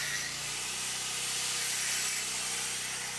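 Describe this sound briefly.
Electric angle grinder with a cutting disc cutting through beef bone: a loud hissing grind over a high whine.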